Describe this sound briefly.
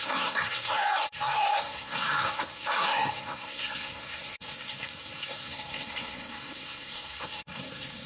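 Water from a small tiled garden waterfall splashing and trickling steadily.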